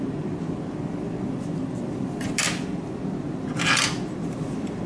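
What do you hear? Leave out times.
Light clicks and two brief scrapes from fingers and metal tweezers handling a smartphone's motherboard in its plastic frame, over a steady low background hum.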